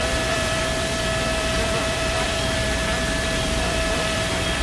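Steady hiss with a low hum and several constant steady tones, unchanging throughout: background noise on the audio feed, with no distinct event.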